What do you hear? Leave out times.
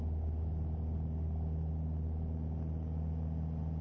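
Piper Archer's four-cylinder Lycoming O-360 engine and propeller at full takeoff power, a steady low drone heard inside the cabin through the takeoff roll, liftoff and initial climb.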